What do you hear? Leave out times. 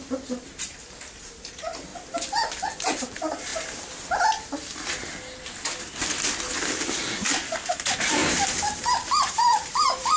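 A litter of puppies whimpering and whining in short high-pitched cries.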